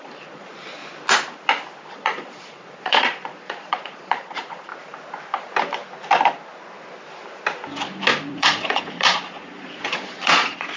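Irregular sharp clicks and taps of a screwdriver and screws working on a Stanley chainsaw's plastic housing, with plastic parts knocking as a cover comes off. The loudest knock comes about ten and a half seconds in.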